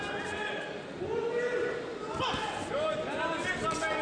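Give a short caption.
Kicks and punches landing in a kickboxing fight: scattered sharp thuds at irregular intervals. Under them, shouting voices from the arena run on throughout.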